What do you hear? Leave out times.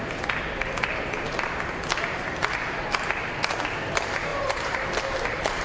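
Baseball crowd in the stands clapping between pitches.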